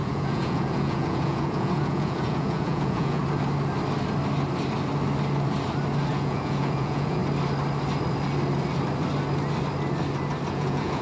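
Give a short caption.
Sincharoenyont (SCY) tracked rice combine harvester working through lodged rice: its engine and threshing machinery run steadily under load, a dense mechanical rattle over a low engine hum, with a thin steady high whine above it.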